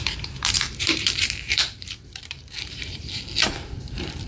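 Paper sticker wrapper being torn and peeled off a plastic toy ball: a quick run of short rips in the first two seconds, then one more rip about three and a half seconds in.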